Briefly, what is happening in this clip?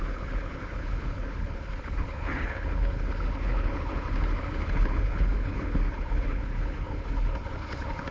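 Yamaha TDM850's parallel-twin engine running at low road speed, its note rising and falling gently, over a steady low rumble of road and wind noise.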